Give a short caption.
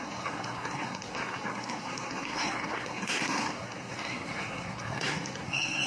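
Squid in padang sauce simmering in a wok, bubbling steadily.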